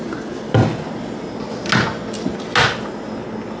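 Kitchen wall-cabinet doors being opened and shut by hand: three sharp clicks and knocks, roughly a second apart.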